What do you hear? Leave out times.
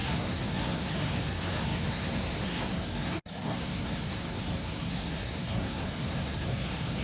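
Sawmill lumber-handling machinery running: a steady, loud industrial din with a constant high hiss over it, from chain transfer decks and roller conveyors moving boards.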